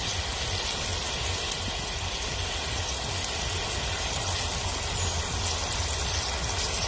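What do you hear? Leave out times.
Chilli chicken sauce boiling in a wide metal wok: a steady bubbling hiss over an even low rumble.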